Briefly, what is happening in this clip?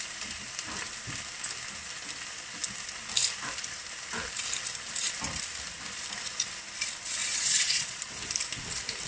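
Minced beef and red onions frying in a large pan: a steady sizzle, broken by scattered sharp clicks and pops and an occasional knock.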